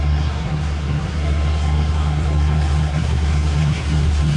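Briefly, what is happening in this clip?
Diesel locomotives hauling a passenger train, drawing close and passing: a steady low engine drone that grows louder throughout.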